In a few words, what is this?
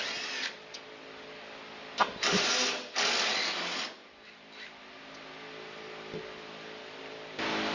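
impact driver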